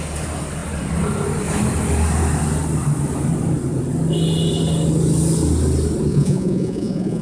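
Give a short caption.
A loud low engine-like drone that swells and eases in steps.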